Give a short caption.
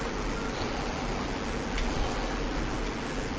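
Loud, steady hiss of microphone and recording noise with a low hum underneath, and a few faint clicks.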